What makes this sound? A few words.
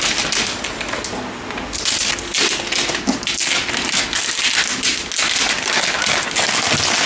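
plastic wrap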